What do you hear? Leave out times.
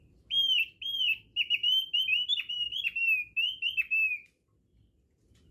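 Javan grey-throated white-eye (opior jawa) singing: fast runs of short, arched whistled notes, two long runs.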